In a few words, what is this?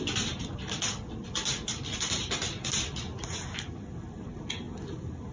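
plastic tool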